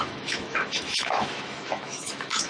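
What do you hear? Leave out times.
Household handling noises as someone comes in through a door and sets things down.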